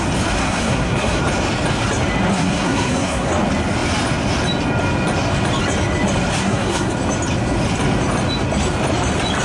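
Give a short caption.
Freight wagons rolling past at close range: a steady rumble of steel wheels on the rails with clickety-clack over the rail joints, and a few brief high wheel squeals.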